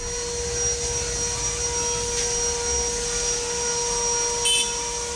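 Steady drone of a running electric-motor machine, a constant whine over a low rumble. A short knock comes just after the start, and a brief high squeak about four and a half seconds in.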